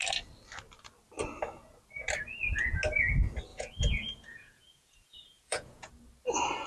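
Scattered light clicks, knocks and rustles of hands and tools working among a motorcycle's front-end parts.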